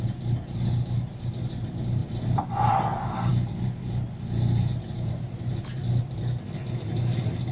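A steady low mechanical hum with a slow pulsing beat, with a short higher tone about three seconds in and a click near the end.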